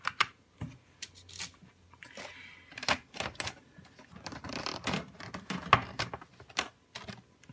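Wooden coloured pencils and plastic pencil trays being handled in a metal tin: a run of irregular light clicks and clatter.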